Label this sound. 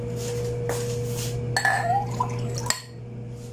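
kitchenware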